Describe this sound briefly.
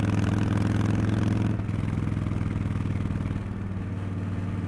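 A Harley-Davidson Street Bob 114's Milwaukee-Eight 114 V-twin running under way through Cobra Neighbor Hater slip-on mufflers, a loud, deep exhaust note.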